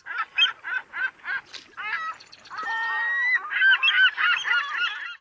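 Birds calling: a run of short calls about three a second, a longer held call a little after two and a half seconds in, then a faster run of overlapping calls that stops suddenly near the end.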